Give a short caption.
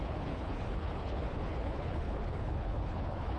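A car driving: steady tyre rumble and wind noise, heaviest in the low end, with no sudden events.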